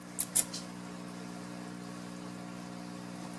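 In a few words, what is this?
hum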